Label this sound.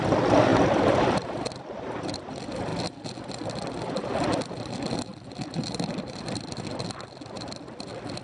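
wind noise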